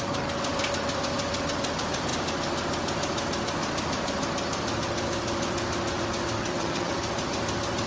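Multi-needle quilting machine running, its row of needles stitching with a rapid, even ticking over a steady mechanical hum; a second, lower hum joins about halfway through.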